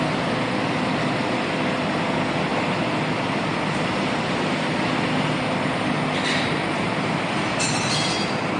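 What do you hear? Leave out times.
Diesel engines of two mobile cranes running steadily while they hold a tandem lift, a dense continuous rumble with a faint hum.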